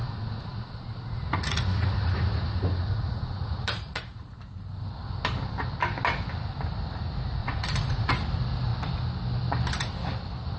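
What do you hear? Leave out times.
Click-type torque wrench tightening cylinder head bolts on a Toyota 1ZZ-FE engine to a first pass of 20 ft-lb.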